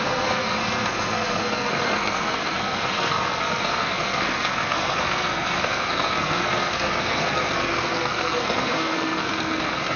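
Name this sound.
tractor engine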